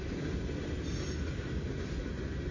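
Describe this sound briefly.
Hopper cars of a long freight train rolling past: a steady rumble of steel wheels on rail.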